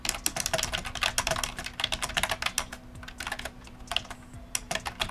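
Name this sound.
computer keyboard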